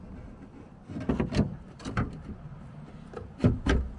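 Plastic tail-light housing of a 2018 Toyota Tacoma knocking and clicking against the truck's bed as it is worked back into its opening by hand: a few scattered knocks, the loudest a little before the end.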